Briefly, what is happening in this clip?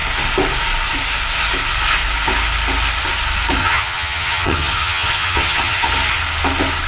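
Tempeh frying in sweet soy sauce in a small nonstick wok: a steady sizzle, with a slotted spatula stirring and scraping through it in repeated short strokes.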